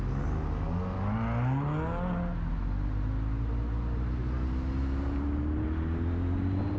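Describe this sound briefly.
Motorcycle engine running at low speed in traffic.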